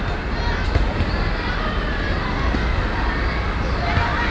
North New Elementary, New Taipei City - School broadcasting
School broadcasting, Zoom H4n+ Soundman OKM II